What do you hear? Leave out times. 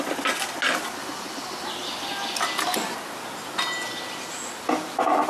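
Dishes and cutlery clinking and knocking as they are handled in cooking, in scattered irregular strikes, some ringing briefly.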